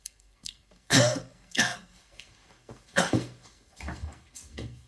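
A woman coughing hard several times, in short separate bursts, the loudest about a second in and about three seconds in.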